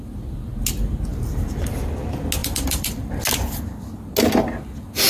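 Hand crimping pliers squeezing a blue butt crimp connector onto a wire: a quick run of small clicks, then a sharp louder click about three seconds in, followed by two shorter bouts of tool and connector handling.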